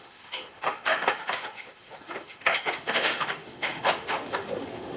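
Irregular metallic clinks and knocks, a dozen or so short sharp ones, as the motorbike's chrome rear rack and nearby metal parts are handled and knocked against each other.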